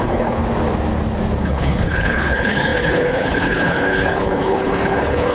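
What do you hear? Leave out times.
Short-track stock race truck's engine heard from inside the cockpit, its pitch climbing as it accelerates and falling as it lifts, over and over, lap after lap.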